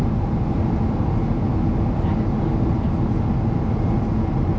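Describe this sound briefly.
General Electric GE90 turbofan on a Boeing 777-300ER, heard inside the cabin by the wing: a loud, steady engine drone over a rush of air, with a few faint steady tones and no change in pitch or level.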